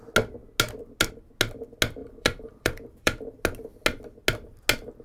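Small hand adze with a Kestrel texturing blade striking a block of wood in quick, even strokes, about two and a half a second, each a sharp tap as the blade bounces off to cut a shallow texture along the grain.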